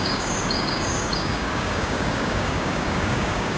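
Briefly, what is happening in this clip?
Steady street traffic noise.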